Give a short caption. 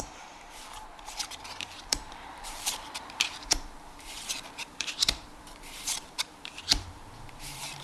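Digimon trading cards being flipped through by hand one at a time, each card slid off the stack and tucked behind, giving irregular papery swishes and clicks.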